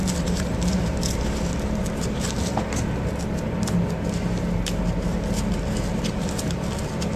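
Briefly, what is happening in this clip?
Fingers tearing open a freshly rolled slim cigarette and crumbling out its dry cut tobacco: faint crackling and rustling of paper and tobacco in many small irregular clicks.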